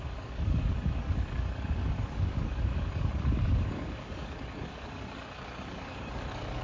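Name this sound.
truck engine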